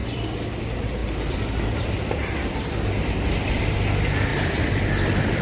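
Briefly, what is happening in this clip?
Street ambience.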